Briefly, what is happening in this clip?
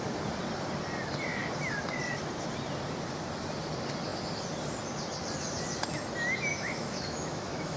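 Small birds calling in short chirps now and then over a steady rush of flowing river water.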